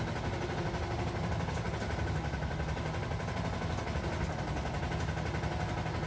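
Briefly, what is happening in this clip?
Yağmur YET 510 patpat's single-cylinder diesel engine chugging steadily while driving, a rapid even pounding heard from the driver's seat in its cab.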